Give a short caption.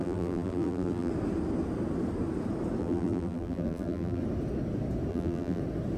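Airliner cabin noise: the steady rumble and rush of engines and airflow.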